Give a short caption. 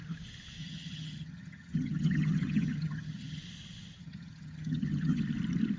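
Scuba diver breathing through a regulator underwater: a hissing inhale through the demand valve.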